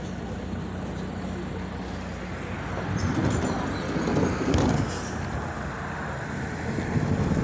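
MAZ-105 articulated city bus heard from inside while driving: a steady engine hum and road noise that swell about two and a half seconds in. A sharp knock comes about four and a half seconds in, with more rattling near the end.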